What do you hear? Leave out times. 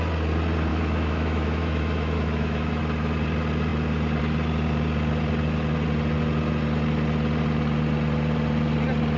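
An engine runs under general noise.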